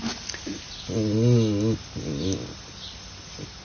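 A dog whinging: one drawn-out, wavering whine about a second in, then a shorter, fainter one just after.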